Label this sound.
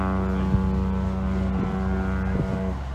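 ship horn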